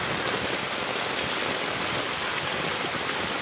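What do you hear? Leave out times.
Heavy tropical rain pouring down, a loud, dense, unbroken hiss.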